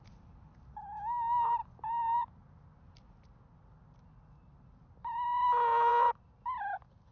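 Backyard hens calling: four drawn-out, pitched calls, two close together about a second in and two more after a pause, the third the longest and loudest and the last one short and falling in pitch.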